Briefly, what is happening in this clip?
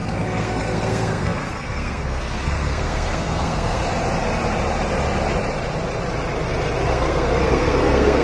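New Holland TD590 tractor engine running steadily while pulling a plough across the field.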